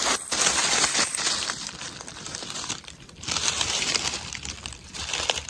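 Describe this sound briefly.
Dry fallen leaves and twigs rustling and crunching under footsteps, in three spells of crinkly crackling.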